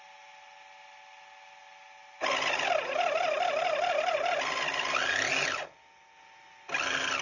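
Traxxas X-Maxx's freshly fitted replacement brushless motor and drivetrain whining under throttle on its first test. There is one run of about three seconds, wavering in pitch and then rising sharply as it spins up, followed by a short blip near the end.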